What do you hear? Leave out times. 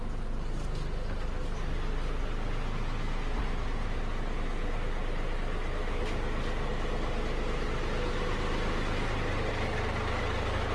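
Passenger boat's engine running steadily, a continuous low drone heard from on board.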